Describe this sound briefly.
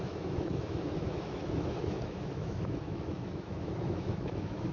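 Wind buffeting the microphone on a boat at sea, over a steady rush of waves and water against the hull.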